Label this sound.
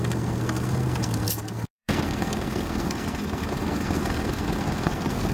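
stationary engine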